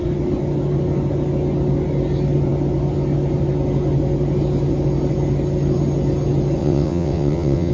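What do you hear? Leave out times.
Steady low hum of a stopped car's idling engine and cabin, heard from inside the car.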